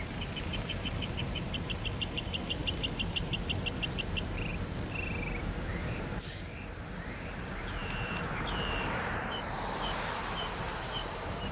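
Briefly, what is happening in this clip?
Steady low rumble of an approaching Norfolk Southern diesel locomotive.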